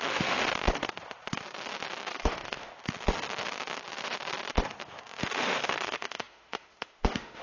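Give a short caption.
Thunderbore firework barrage firing continuously.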